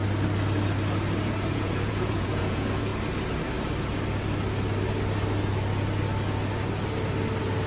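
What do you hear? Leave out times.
Steady drone of the grow room's ventilation: inline duct fans and air equipment running, with a low hum underneath.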